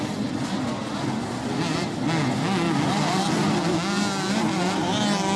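A pack of two-stroke motocross bikes racing, several engines revving up and down at once as riders work the throttle over jumps and corners. The revving gets louder about two seconds in.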